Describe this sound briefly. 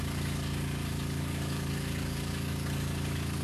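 Engine of a bangka outrigger boat running steadily under way, a loud, even drone, with a hiss of wind and water over it.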